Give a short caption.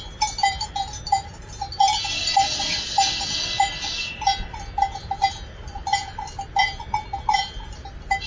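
Cowbells on grazing cows clanking irregularly and continuously as the animals move their heads while feeding, each clank ringing at a mid pitch.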